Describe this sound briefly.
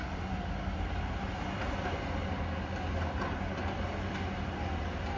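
Diesel earthmoving machinery, a crawler excavator and dump trucks, running steadily: a continuous low engine drone with no breaks.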